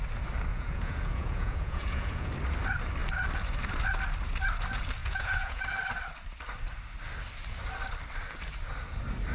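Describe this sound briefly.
Mountain bike disc brakes squealing in repeated short bursts, several per stretch with pauses between, over a steady low rumble from riding a wet, rough trail. The rider says the brakes are binding.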